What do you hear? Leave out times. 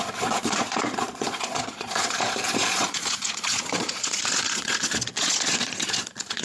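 Foil blind-bag wrapper of a Funko Mystery Mini figure crinkling and tearing as it is opened by hand, a dense run of crackly rustles.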